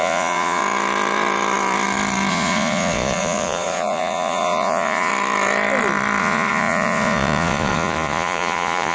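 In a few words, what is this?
nitro engine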